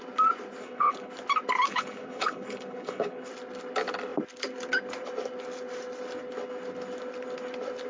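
Chopped chocolate pieces being scattered by hand onto muffin batter in paper liners: faint, irregular light ticks and paper rustles, with a few short squeaks in the first couple of seconds, over a steady faint hum.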